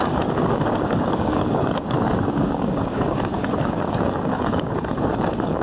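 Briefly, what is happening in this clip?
Wind buffeting the microphone over the noise of an electric bike's tyres rolling on loose gravel, with a constant patter of small clicks and rattles from the stones and the bike.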